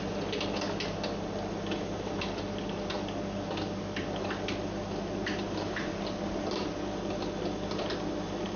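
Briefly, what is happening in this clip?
Model tram locomotive on a Halling motor bogie, with model wagons, running slowly along the layout track: a steady low hum under many irregular small clicks and ticks from the wheels on the track.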